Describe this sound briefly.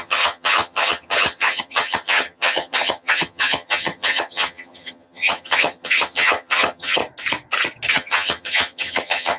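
Tarot cards being shuffled by hand.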